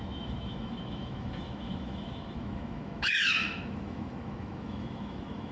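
A single loud, harsh squawk from a green parakeet about halfway through, lasting about half a second, over a steady low background hum.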